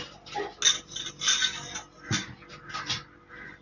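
Metal spoon scraping and clinking against a small glass bowl while scooping turmeric powder into a stainless steel plate. A few light clinks with a short high ring, the brightest about a second in.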